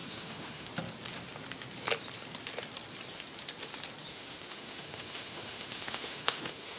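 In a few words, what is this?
bird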